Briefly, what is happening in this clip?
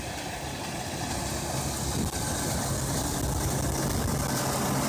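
Case IH cotton picker running as it passes close by, a steady engine hum under a rushing hiss.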